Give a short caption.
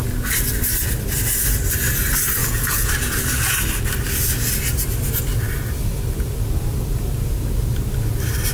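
Rubbing, scraping and scattered clicks of a plastic Millennium Falcon charging pad and its cable being handled on a wooden table, over a steady low hum.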